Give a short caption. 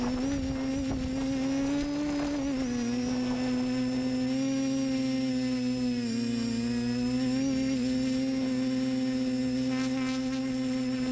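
Disco Pro drone's electric motors and propellers buzzing steadily, heard close up from the camera on the airframe. The pitch wavers slightly up and down several times as the throttle changes.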